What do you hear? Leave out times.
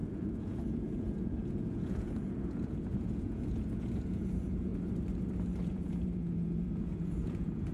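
Jet airliner landing, heard from the cabin: the noise builds on short final.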